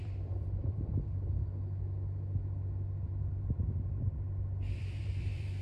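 Narrowboat's diesel engine running steadily under way, a low rumble, with a few thumps of wind on the microphone. A hiss of wind joins about five seconds in.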